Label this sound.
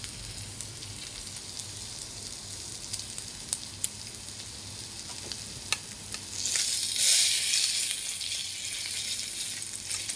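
frying meat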